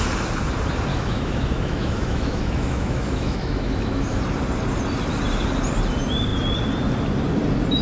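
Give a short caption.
Seaside ambience: a steady low rumble.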